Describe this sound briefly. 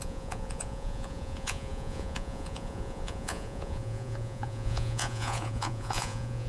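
Scattered light clicks and ticks of hand tools on the metal screws and cover of a Brother KE-430C industrial sewing machine as the X stepper motor cover is unscrewed.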